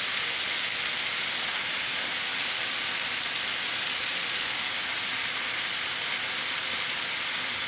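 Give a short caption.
Vegetables (onion, grated carrot, tomato and bell pepper) sizzling in a nonstick frying pan.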